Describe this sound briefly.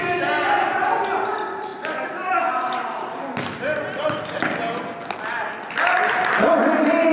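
Live basketball game sound echoing in a gym: a basketball dribbling on the court, with players' and spectators' voices throughout.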